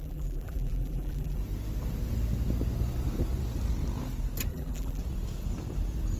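Car driving, heard from inside the cabin: a steady low rumble of engine and tyres on the road, with a brief click about four and a half seconds in.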